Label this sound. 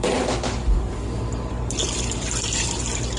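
water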